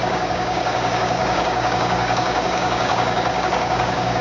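Manual vertical knee mill running, its end mill cutting a side flat on a rotary valve rotor's stop arm drive dog. The sound is a steady machine hum with a constant mid-pitched whine over it.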